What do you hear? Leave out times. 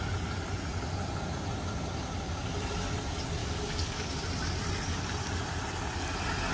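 Tow truck engines idling and running steadily.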